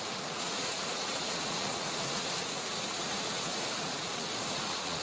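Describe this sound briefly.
Steady rush of fast-flowing canal water, a constant even wash of noise with no distinct splashes standing out.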